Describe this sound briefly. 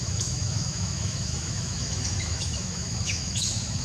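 Forest ambience: a steady high insect drone with a low background rumble.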